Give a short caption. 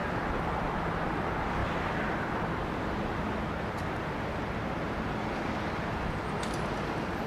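Steady city street traffic noise at a road junction: the running engines and tyres of passing cars, vans and buses.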